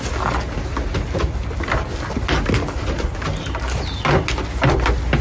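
Scattered clicks and knocks of hands working at a van's cab door, the sharpest knocks about two and a half seconds in and again a couple of seconds later.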